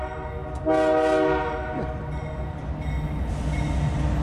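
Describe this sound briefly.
Freight locomotive horn on a GE C44-9W sounding a chord.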